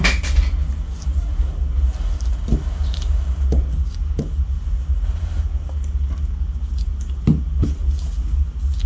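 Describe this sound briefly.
Soft handling noises of hands rolling and pressing a rope of two-part mold putty on a plastic sheet, with faint scattered clicks and crinkles, over a steady low hum.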